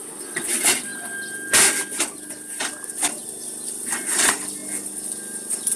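Gaifeng paver laying machine's engine running steadily, with irregular sharp clacks of concrete paving bricks knocking together as they slide down the machine's laying bed.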